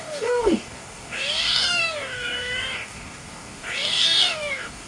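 An animal calling in drawn-out, pitched cries: two short ones at the start, a long one of nearly two seconds, and another of about a second near the end.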